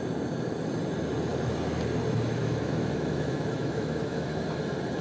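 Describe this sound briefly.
Hand-held LPG torch, air-fed without oxygen, burning with a steady rushing hiss as it heats a metal workpiece.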